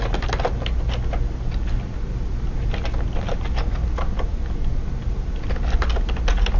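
Computer keyboard typing in three short runs of keystrokes with pauses between them, over a faint low hum.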